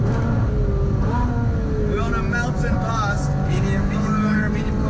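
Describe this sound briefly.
Ferrari 458 Spider's V8 engine heard from inside the cabin while driving, a steady running note that rises in pitch in places as the car picks up speed. Voices talk over it.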